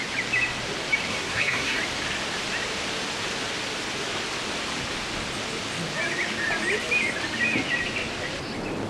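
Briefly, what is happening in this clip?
Outdoor ambience with small birds chirping in several short runs of sharp calls over a steady hiss.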